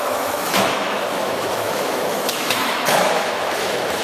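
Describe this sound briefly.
Skateboard wheels rolling steadily over indoor wooden ramps, with several sharp clacks of boards hitting the ramp surface.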